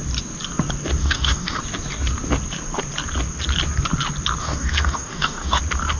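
Close-up chewing of a mouthful of ripe varaka jackfruit: small irregular wet clicks and smacks. A steady high insect buzz runs behind it.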